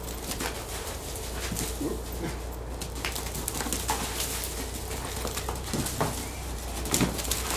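A dog's paws thudding and scuffing irregularly on a loose dirt arena floor as it runs, turns and pounces, with the loudest knocks near the end.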